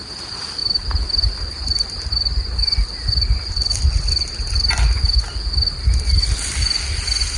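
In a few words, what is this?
grilling fish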